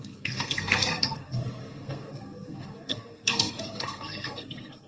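Soaking water poured off soaked moong dal and dried red chillies, trickling and splashing into a steel tumbler in two spells, about half a second in and again about three and a half seconds in.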